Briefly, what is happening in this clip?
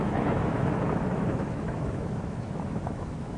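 Thunderstorm: rolling thunder over steady rain.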